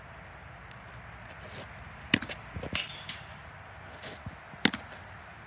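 Steady outdoor background noise with a few sharp knocks; the two loudest come about two and a half and five seconds in.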